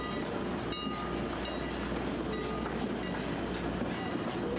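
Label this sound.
steam train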